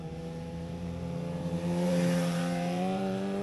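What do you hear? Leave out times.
Motorcycles passing through a hairpin bend, engines revving up and dropping back as they change gear, one after another.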